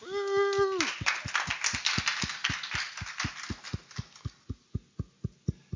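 A voice calls out briefly, then an audience applauds for a few seconds before the clapping fades. Under it a low thump repeats steadily about four times a second and carries on after the applause.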